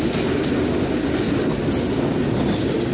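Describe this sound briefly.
Train running on the rails, heard from aboard a moving passenger train, with wheels clattering over rail joints as a goods train passes on the next track.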